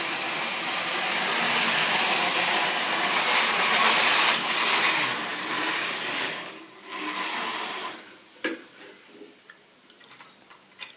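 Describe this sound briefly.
Model railway trains running on the layout's track.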